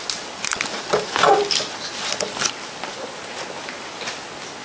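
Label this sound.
footsteps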